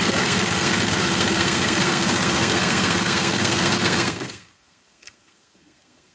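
Four-thread serger running at speed, stitching a seam through three layers of fabric with a fast even rattle, then stopping abruptly a little under four and a half seconds in.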